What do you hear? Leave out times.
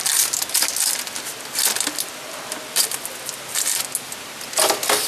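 Clear plastic bag around a pair of cutting pliers crinkling as it is handled, in irregular short rustles with brief pauses.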